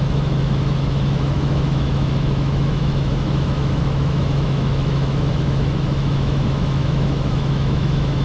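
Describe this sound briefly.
Helicopter in flight: loud, steady engine and rotor drone with a constant low hum that does not change.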